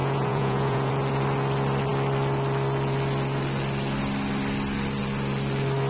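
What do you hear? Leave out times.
Piston engine and propeller of a single-engine high-wing light aircraft at takeoff power, heard from inside the cabin: a loud, steady drone with a hum.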